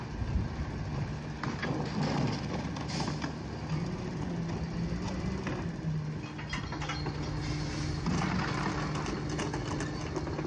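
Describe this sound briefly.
Freightliner M2 garbage truck's diesel engine idling steadily, with knocks and bangs as recycling bins are tipped into the New Way Viper rear loader's hopper.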